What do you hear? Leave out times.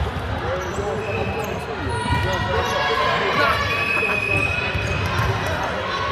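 Many girls' voices talking and calling over one another in a large sports hall, with balls bouncing on the hard court floor now and then.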